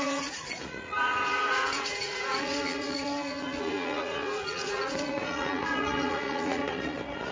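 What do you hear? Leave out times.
Many horns sounding together at the New Year: long held notes at several different pitches overlapping and starting and stopping one after another, over a steady background din with faint pops.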